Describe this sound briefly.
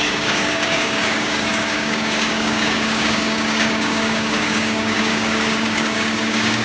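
Fully automatic horizontal hydraulic cardboard baler running: a steady mechanical din with a hum from its motor.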